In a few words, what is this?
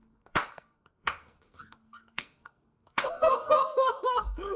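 hand slaps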